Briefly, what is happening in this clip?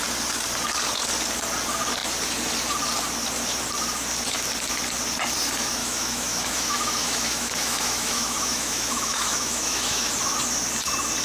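Chorus of forest insects.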